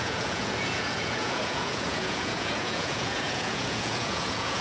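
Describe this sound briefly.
Steady background hubbub of a large airport terminal hall: faint distant voices over an even rushing noise.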